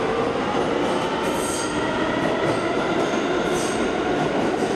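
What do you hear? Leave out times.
Kawasaki R211A subway train's propulsion whine as it accelerates away from the platform.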